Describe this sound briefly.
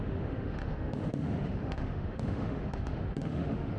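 Aerial fireworks shells bursting in quick succession: a loud, continuous barrage of bangs with many sharp cracks throughout.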